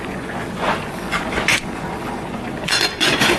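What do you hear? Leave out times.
A few faint clicks.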